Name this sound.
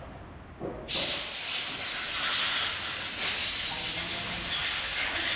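hiss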